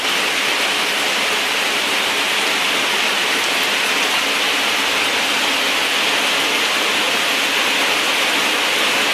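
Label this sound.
rain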